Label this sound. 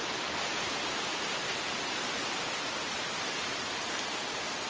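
wind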